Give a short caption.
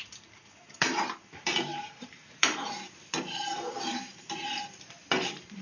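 Metal utensils clinking and knocking against a kadhai.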